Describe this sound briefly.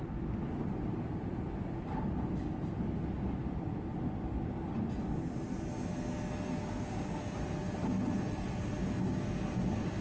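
Düsseldorf Airport SkyTrain (H-Bahn) suspended monorail car running along its overhead guideway, heard from inside the car. Its running gear makes a steady rumble that rises and falls only slightly.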